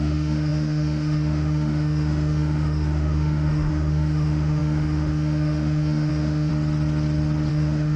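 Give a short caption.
RC AH-64 Apache model helicopter in flight, heard from its onboard camera: its motor and rotor running at a steady pitch under a rush of air noise.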